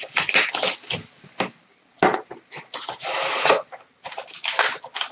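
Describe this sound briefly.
Hands opening a sealed hockey card box and its foil card pack: cardboard and foil wrapper pulled and torn open, in irregular bursts of tearing and crinkling with short pauses.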